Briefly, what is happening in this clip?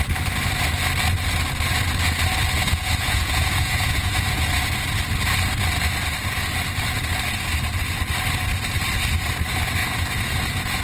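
A touring motorcycle's engine running at a steady cruise, heard from on board, mixed with a constant rush of wind and road noise.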